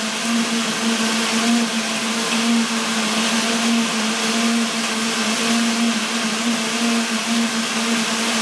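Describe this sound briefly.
Electric countertop blender running at a steady speed, blending eggs, oil and chopped orange and ponkan into a smooth liquid cake batter. It gives an even, unchanging motor hum.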